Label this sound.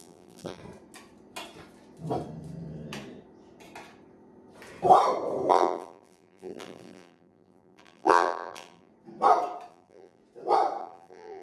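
dog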